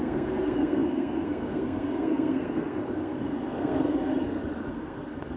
Sound effects > Vehicles
15tram intown
A tram is passing by in the city center of Tampere. Recorded on a Samsung phone.
city-center, public-transport, tram